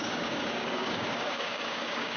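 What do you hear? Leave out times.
John Deere backhoe's diesel engine running steadily while the boom and bucket are worked.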